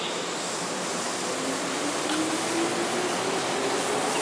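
Keihan 6000-series electric train running along the platform: a steady rushing rumble of wheels and bodywork, with a faint motor whine slowly rising in pitch.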